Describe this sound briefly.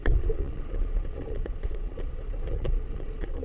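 Choppy harbour water slapping and washing against a small boat's hull, heard muffled, with wind buffeting and a few sharp knocks.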